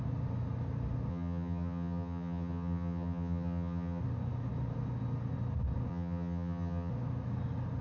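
A steady low background hum, with a brief low thump about five and a half seconds in.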